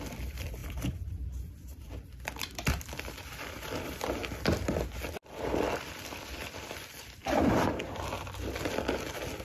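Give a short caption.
Soft chalk and cornstarch blocks being crushed and crumbled, crunching and crackling in uneven bursts.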